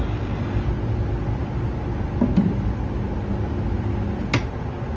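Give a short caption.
Steady background rumble with a low hum, broken by a few sharp clicks.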